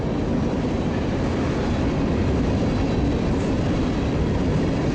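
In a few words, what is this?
freight train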